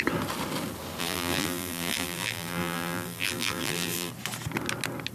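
A plastic squeeze bottle of mayonnaise being squeezed out onto chicken: a run of sharp little clicks and pops from the bottle and nozzle, the loudest a little over one and a half seconds in.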